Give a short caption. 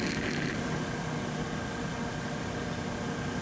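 12 V stepper motor driven by an Adafruit Motor Shield, stepping with a faint, fast ticking buzz.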